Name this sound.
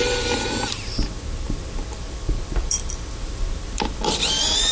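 electric motor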